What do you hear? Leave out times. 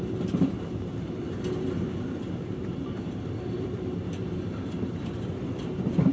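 Car-carrying train running at speed, heard from inside a car riding on one of its wagons: a steady rumble of wheels on rails, with a few sharp knocks from the track.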